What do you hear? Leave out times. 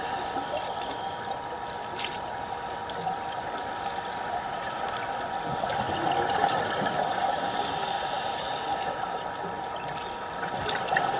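Scuba regulator breathing heard underwater.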